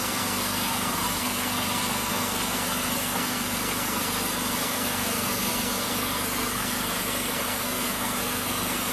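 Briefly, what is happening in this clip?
The small engine of a homemade band sawmill runs steadily, driving the band blade through a mesquite log.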